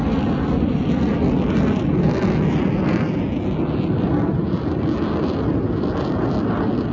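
Aircraft flying over the airshow crowd: a steady, loud rumble of engine noise, with wind buffeting the microphone.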